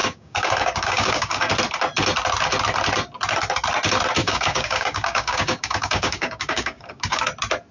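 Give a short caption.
Fast typing on an IBM Model M keyboard.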